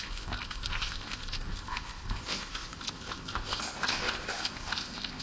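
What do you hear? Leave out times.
Maltese dog licking a puppuccino from a plastic spoon and cup: a run of quick, irregular wet licks and smacks.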